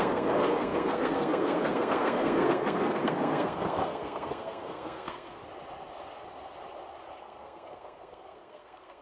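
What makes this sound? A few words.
train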